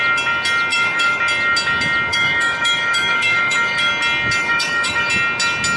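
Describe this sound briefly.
Railroad grade-crossing warning bell ringing continuously with rapid, even strikes, the warning for an approaching train.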